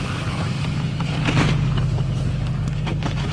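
2500HD pickup truck engine idling with a steady low hum, with scattered light clicks and knocks over it.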